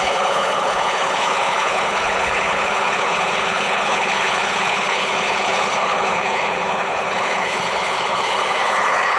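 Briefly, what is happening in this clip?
Radio-controlled models' motors and gear drives running steadily, a whine made of several tones that shifts a little in pitch now and then.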